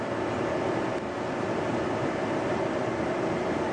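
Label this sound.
punch press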